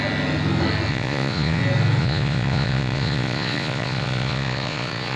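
Corded electric dog grooming clippers running with a steady low hum as they shave a dog's body coat. The hum grows louder for a second or so about one and a half seconds in.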